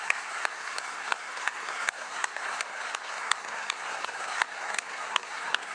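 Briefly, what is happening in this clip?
Stadium crowd applauding, with many individual claps standing out sharply over the steady clapping.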